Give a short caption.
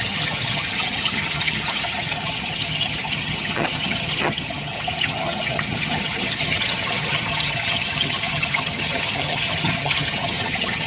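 Water pouring from a pipe spout into a koi pond, a steady splashing trickle.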